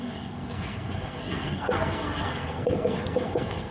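Felt-tip marker writing on a whiteboard: soft scratchy strokes, then about five short squeaks in the second half as the tip is pressed to the board.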